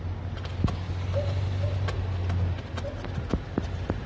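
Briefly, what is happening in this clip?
Handling noise on a handheld phone.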